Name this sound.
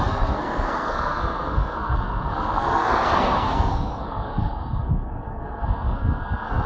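wind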